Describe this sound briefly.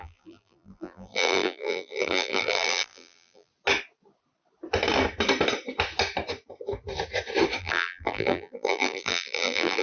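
Softbox fabric rustling and scraping as a Godox SL60W LED light is worked into a Godox octagon softbox's Bowens mount ring, in irregular bursts broken by sharp plastic-and-metal clicks and knocks.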